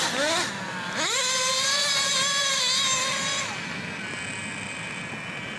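Small glow-fuel (nitro) engines of Traxxas Jato RC trucks revving: a couple of quick rising blips, then one engine winds up into a high steady whine for about two seconds and fades away about three and a half seconds in.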